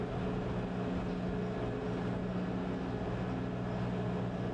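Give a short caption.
Skid steer loader's diesel engine running steadily as it drives, heard from the operator's seat.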